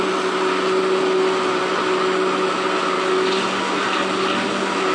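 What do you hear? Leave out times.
Electric hand blender running in a steel pot, blending chikoo pieces with milk.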